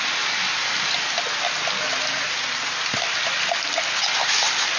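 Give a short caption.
Small knife scoring a whole raw chicken: faint scattered clicks and soft squishing cuts over a steady hiss.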